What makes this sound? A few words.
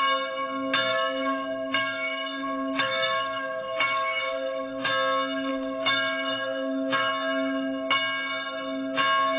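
church bell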